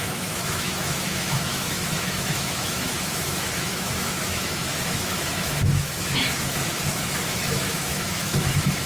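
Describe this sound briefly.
Steady rush of water, like a bathtub filling from the tap.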